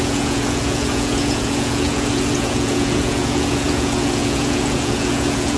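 Water trickling and splashing down a tiered stone garden fountain, with a steady low hum that sounds like the fountain's pump.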